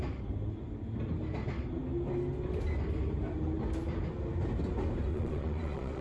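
Cabin of a JR East local electric train pulling away from a station: traction motors and wheels on the rails running with a steady low rumble that grows slowly louder as the train gathers speed.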